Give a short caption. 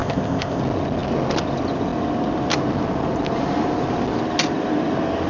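Vauxhall Vectra driving, heard from inside the cabin: the engine note rises and falls as it pulls through the gears, over steady tyre and road noise. A few light ticks come through now and then.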